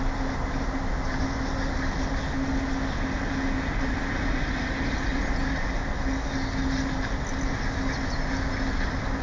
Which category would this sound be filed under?
Soundscapes > Nature